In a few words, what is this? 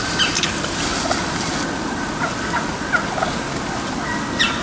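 turkey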